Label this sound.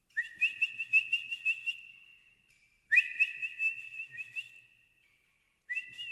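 whistle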